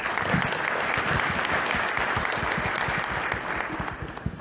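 Audience applauding, a dense patter of clapping that fades out over the last second or so.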